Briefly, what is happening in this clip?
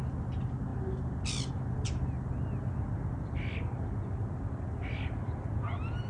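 Common starlings singing: a varied string of short whistles, clicks and chatter.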